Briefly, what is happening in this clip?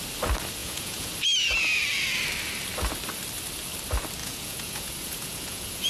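A steady hiss of outdoor ambience with three short, high cries that fall in pitch.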